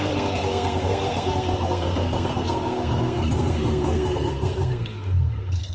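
1993 Arctic Cat 440 snowmobile's two-stroke engine running steadily. It rises briefly about four and a half seconds in, then dies away and stops near the end.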